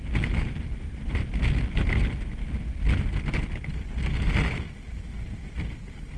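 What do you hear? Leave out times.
Engineless soapbox cart rolling down an asphalt street, heard from on board: a constant low rumble of the wheels and wind on the microphone, with many short knocks and rattles from the cart's body as it goes over bumps.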